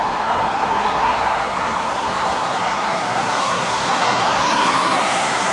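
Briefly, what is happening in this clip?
Heavy diesel lorries and cars driving past close by on a wet road: engines running under a continuous rush of tyre noise, swelling and easing slightly as vehicles come and go.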